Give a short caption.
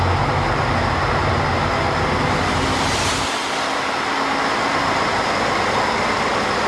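JR Shikoku 2000-series diesel multiple-unit cars pulling away and passing close by, their diesel engines running under power.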